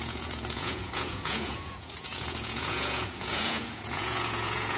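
Monster truck engine running loud, its revs rising and falling in short blips as the truck waits to go.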